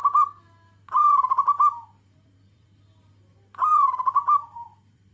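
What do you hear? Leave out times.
Zebra dove (local perkutut) singing: a soft opening note.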